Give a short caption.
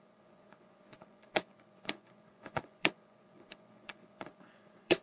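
A lock pick working the pin tumblers of a brass Tri-Circle padlock held under tension: faint, sharp metal clicks at an irregular pace, about twenty of them, some in quick pairs or triples.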